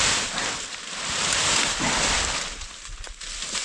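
Leafy branches of a bush rustling and shaking as they are pulled and broken off by hand, in two long swells of rustling with a few sharp snaps later on.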